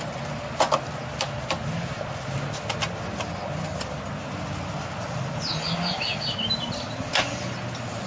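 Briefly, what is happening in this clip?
Metal-on-metal squeaks and clicks as a nut is worked off a threaded steel arbor and a cast aluminium pillow block is handled in the lathe chuck. Short chirping squeaks come in scattered bursts.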